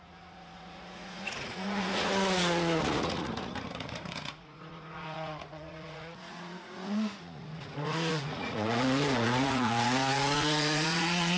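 Rally car engine at full throttle on a dirt stage: a car approaches and passes, growing very loud about one and a half to two and a half seconds in. After a cut, another pass follows, the engine pitch rising and falling through gear changes, loud until it cuts off suddenly near the end.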